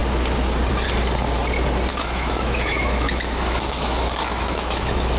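Badminton rally: sharp clicks of rackets striking the shuttlecock and short squeaks of court shoes, over steady hall noise with a low hum.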